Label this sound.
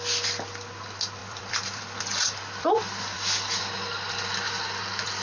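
tape backing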